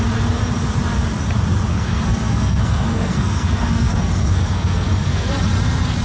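Small quadcopter drone's propellers buzzing, the hum shifting slightly in pitch as the motors adjust, over a low rumble.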